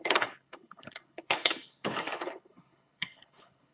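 Handling noise of plastic airway equipment: a few short rustles and clicks as the cuff-inflation syringe comes off the endotracheal tube and a bag-valve mask is picked up and fitted onto the tube's connector. The loudest rustle comes about one and a half seconds in.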